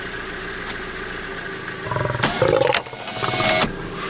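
Lion roaring: a loud roar starting about halfway through, followed by a shorter, quieter second call.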